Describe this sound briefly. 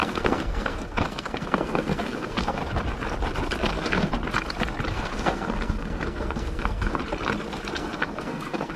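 Mountain bike riding down a rocky trail: wind buffeting the camera microphone with a low rumble, over a constant clatter of tyres on loose stones and the bike rattling over rocks.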